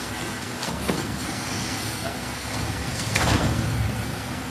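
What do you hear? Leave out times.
Mack MRU front-loader garbage truck with a Heil Half Pack body working a steel dumpster. The engine runs steadily under hydraulic load while the container and forks bang and clank several times.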